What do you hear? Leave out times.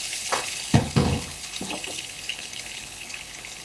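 Shrimp sizzling in hot oil in a saucepan.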